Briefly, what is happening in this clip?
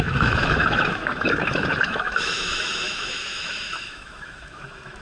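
Scuba diver breathing through a regulator underwater.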